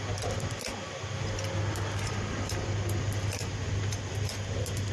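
Sharp, irregular clicks and scrapes of stones being picked out of a truck tyre's tread grooves by hand, over a steady low hum. The stones lodged in the tread come from a gravel road under construction.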